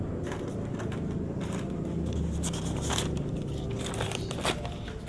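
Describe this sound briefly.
Newspaper sheets rustling and thin clear plastic egg containers crinkling as the paper is laid into them.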